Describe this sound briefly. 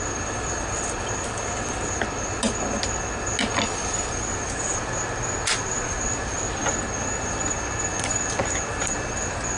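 A cricket trilling steadily in an evenly pulsing high tone, over a low hum.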